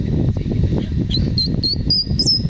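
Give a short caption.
Forest insects calling.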